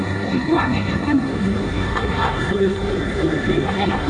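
A man and a woman talking over a steady low hum and a thin, high, constant whine.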